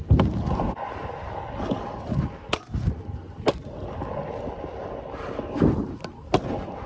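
Stunt scooter wheels rolling over skatepark concrete with a steady rumble, broken by several sharp clacks and heavier thuds as the scooter hits and lands on the ramps and ledges.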